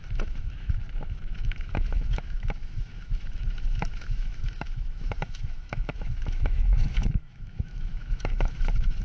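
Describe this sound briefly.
Mountain bike ridden along a muddy dirt trail: a steady low rumble from the tyres on the ground with many rattles and knocks from the bike.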